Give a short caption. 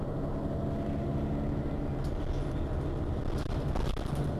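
Mercedes-Benz Citaro city bus's rear-mounted engine idling steadily while the bus stands still.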